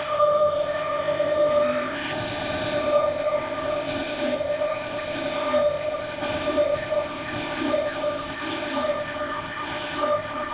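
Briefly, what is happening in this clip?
CNC wood carving router's spindle whining at a steady pitch while its cutter carves a relief pattern into solid wood.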